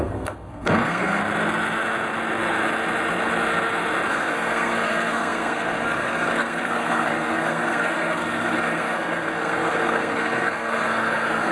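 Electric blender switched on about half a second in after a couple of clicks; its motor spins up and then runs steadily, pureeing chunks of mango into pulp.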